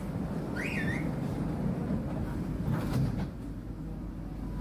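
Passenger doors of a C151C MRT train sliding shut and closing with a single thud about three seconds in, over the steady hum of the train standing at the platform. A short squeal is heard about a second in.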